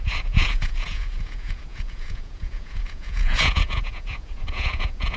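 Dog sniffing and breathing right at the microphone in short, irregular hissy puffs, with a few low bumps against the camera. The sound cuts off suddenly near the end.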